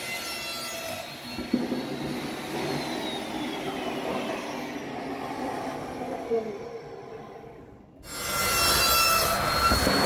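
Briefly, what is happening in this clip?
A metal-cutting chop saw runs and cuts into a charged cylindrical lithium-ion cell, its whine dropping in pitch as the blade bites.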